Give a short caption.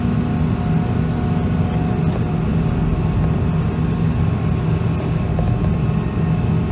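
Hitachi 350 long-reach excavator's diesel engine running steadily with its hydraulics, heard from inside the cab while the arm is worked: an even, unbroken engine hum with a faint steady whine above it.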